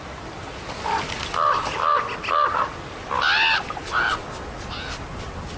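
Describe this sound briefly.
Birds calling.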